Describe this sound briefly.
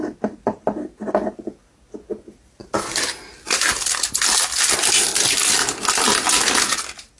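A foil Topps Chrome trading-card pack being torn open and its wrapper crinkled. A few light clicks of card handling come first.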